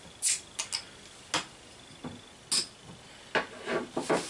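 Crown cap being prised off a glass beer bottle and the bottle handled: a string of about nine short, sharp clicks and clinks at uneven intervals, the loudest about half a second in.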